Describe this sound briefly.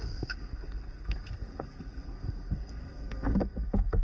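Underwater ambience picked up by a camera in its housing.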